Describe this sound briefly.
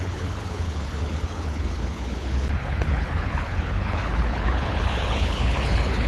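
Outdoor city street noise: a steady traffic rumble with passing cars.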